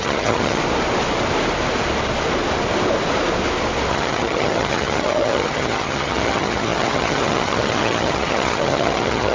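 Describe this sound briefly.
Steady rush of churning whitewater pouring through the rapids below a dam.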